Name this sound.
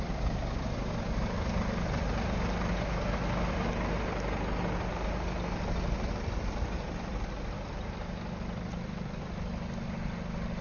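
truck engine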